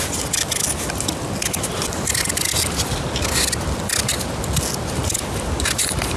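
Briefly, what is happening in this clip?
Knife peeling a raw potato by hand.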